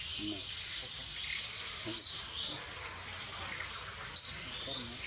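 Two short, loud, high-pitched chirps about two seconds apart, over a faint, steady high-pitched hum.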